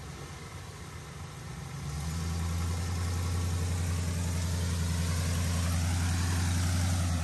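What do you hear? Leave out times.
Off-road 4x4 engines running at low speed as a wrecker truck and a Jeep crawl through mud puddles on a trail.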